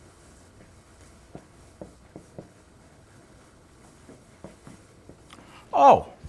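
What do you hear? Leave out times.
Dry-erase marker writing on a whiteboard: faint scattered taps and short strokes of the tip.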